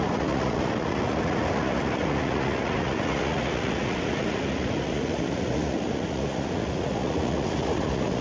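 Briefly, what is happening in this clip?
Ocean surf.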